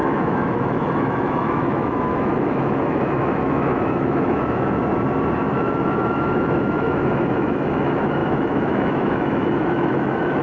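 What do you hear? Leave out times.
Fire-department medevac helicopter running on the ground: a steady turbine whine over the turning main rotor.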